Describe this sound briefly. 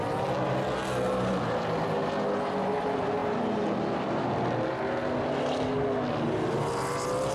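A field of Super Late Model stock cars racing on a short oval track. Several V8 engines run at once, each rising in pitch as the cars accelerate and falling as they lift for the turns, over and over.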